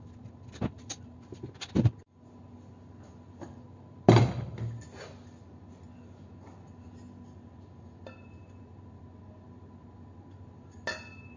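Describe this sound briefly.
Aluminium light-fitting parts (finned heat sinks and metal reflector cones) clinking and knocking against each other and the workbench as they are handled and set down. There are about a dozen sharp knocks spread out, a few with a brief metallic ring.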